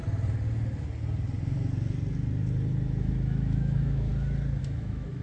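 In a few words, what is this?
motorbike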